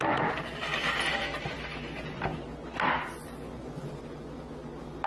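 A wooden cutting board set down on a granite countertop with a sharp clack, then slid across the stone with a scraping rub. Two more knocks follow, about two and a half seconds in and near the end.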